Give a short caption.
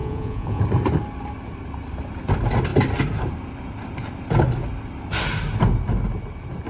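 McNeilus rear-loader garbage truck working a collection stop: diesel engine and packer running, with knocks and clunks as trash carts are handled and dumped into the hopper.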